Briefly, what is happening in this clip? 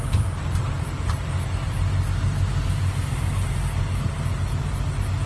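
A vehicle engine, most likely the parked box truck's diesel, runs at a steady low idle.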